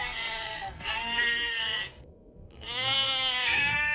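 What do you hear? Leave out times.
Long-tailed goral calling.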